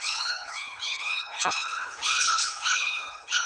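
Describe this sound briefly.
A litter of 3.5-week-old puppies whining and yelping in short, high-pitched cries while they crowd the mush pans.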